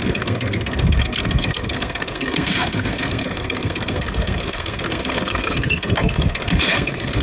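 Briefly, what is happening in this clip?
Live-steam model steam locomotive standing in steam, with a fast, steady mechanical ticking and hiss.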